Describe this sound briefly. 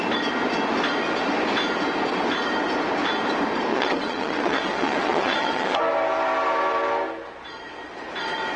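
Alco C425 diesel locomotive's air horn, heard from inside the cab, blowing long and short blasts for street grade crossings. Between the third and fourth blasts there is a long, loud stretch of the locomotive's running rumble and rattle.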